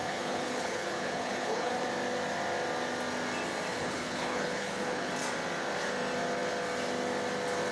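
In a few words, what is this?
machine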